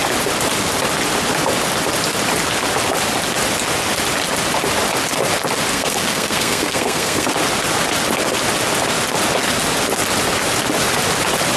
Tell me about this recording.
stafsäter recordings. recorded july, 2008.